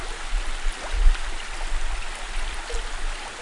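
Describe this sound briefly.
Creek water moving past an underwater camera: a muffled low rumble that swells and fades in uneven surges, over a faint steady hiss.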